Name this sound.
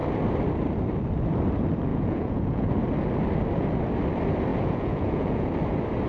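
wind noise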